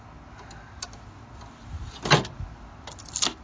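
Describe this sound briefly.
Scattered sharp clicks and knocks of hands and a plastic ruler handling a car door's window glass.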